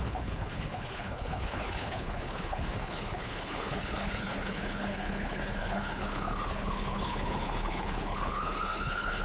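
An emergency vehicle siren wailing, coming in about two and a half seconds in: a slow rise and fall in pitch, then rising again near the end. It sounds over steady, loud street noise.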